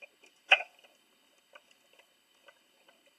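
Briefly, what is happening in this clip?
Plastic housing halves of a Black and Decker cordless drill being handled and pressed together by hand: scattered small clicks, taps and scrapes of hard plastic, with three sharper knocks spread through.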